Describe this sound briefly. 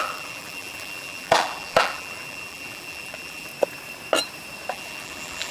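Heavy cleaver chopping a chicken on a round wooden chopping board: sharp single chops, five in quick succession early on.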